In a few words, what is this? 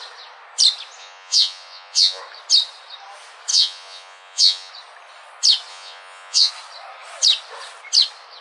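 sparrow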